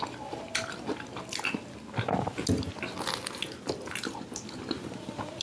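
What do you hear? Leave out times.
Crunching and chewing of fried samosas: their crisp pastry crackles as it is bitten and torn apart, in irregular crunches throughout.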